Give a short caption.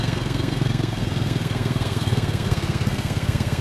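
A small engine idling steadily with a fast, even putter.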